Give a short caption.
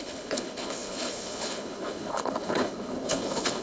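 Snow brush sweeping snow off a car's windshield and hood: soft brushing swishes broken by a few sharp knocks.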